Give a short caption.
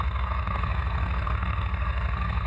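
KTM 990 SMR's V-twin engine idling with a rapid, even pulsing beat.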